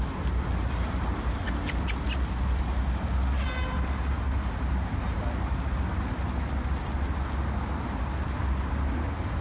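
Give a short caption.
Steady city ambience: low traffic rumble under an even hiss of spraying sprinkler water.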